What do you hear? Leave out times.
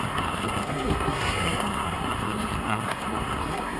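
Steady, engine-like hum and rumble from the running HO-scale model railroad layout as a model freight train rolls along a far track.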